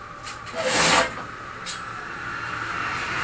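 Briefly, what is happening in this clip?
A broom sweeping a hard floor.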